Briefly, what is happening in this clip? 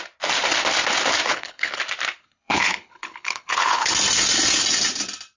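Mentos gum pellets rattling in a plastic bottle and pouring out into a ceramic toilet bowl.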